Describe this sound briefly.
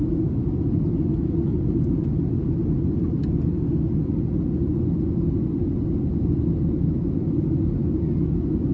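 Steady low rumble of a Boeing 737-800's twin CFM56-7B26 turbofans and the airflow around the fuselage, heard inside the cabin as the airliner climbs out after takeoff.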